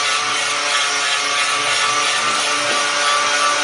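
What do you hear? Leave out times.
Harbor Freight 11-amp angle grinder with a 40-grit flap disc running continuously, grinding thick old concrete off steel with light pressure. A steady motor whine sits under a harsh abrasive rasp that wavers slightly as the disc works across the surface.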